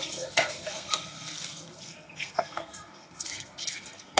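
Soaked white sorghum grains poured wet from a steel vessel into a steel mixer-grinder jar: a steady splashing pour with small clicks of grain on metal, and one sharp metal clink near the end.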